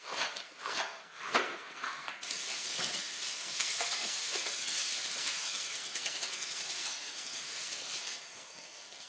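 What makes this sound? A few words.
squeegee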